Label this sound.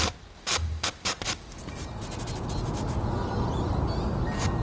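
charcoal drawing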